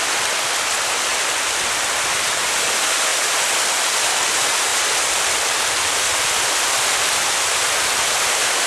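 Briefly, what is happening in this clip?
A mass of tra catfish thrashing at the surface of a pond in a feeding frenzy: dense, steady splashing.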